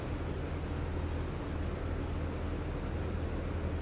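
A steady low hum under an even rushing noise, unchanging throughout, like machinery or air moving.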